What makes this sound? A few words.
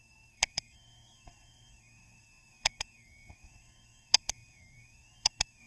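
computer mouse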